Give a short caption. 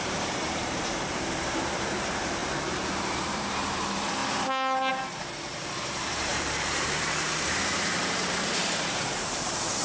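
Heavy diesel truck engines running.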